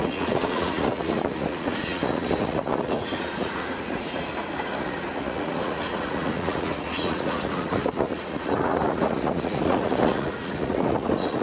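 Freight train cars rolling past at close range: a steady rumble of steel wheels on rail with repeated clacks over the rail joints and brief high wheel squeals.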